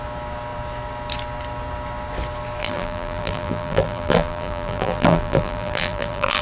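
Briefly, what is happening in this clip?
Small clicks and knocks of a wooden tool case and metal tools being handled on a workbench.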